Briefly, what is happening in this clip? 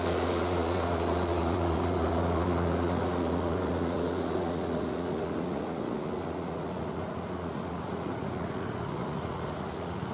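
Old diesel truck engine labouring uphill under load, as on an old Mercedes-Benz LP-series truck.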